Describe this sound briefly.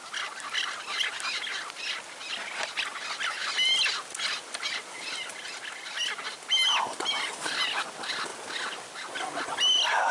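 Chukar partridges calling in a run of rapid, repeated short notes.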